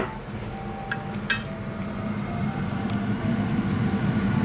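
A thick homemade white sauce being stirred in a pan, with a sharp clack of a utensil against the pan just after the start and another about one and a half seconds in.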